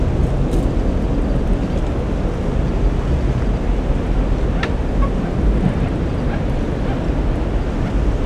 Royal National Park, NSW, Australia - Sugar glider and planes
Sugar glider (Petaurus breviceps) calling at night with the wind and the waves and the planes.
Recorded with an AT BP4025 into a Tascam DR-680.